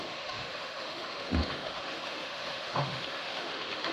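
Potatoes frying in a tomato and spice sauce in a pot, a steady sizzle, with a couple of soft knocks about a second and a half and three seconds in.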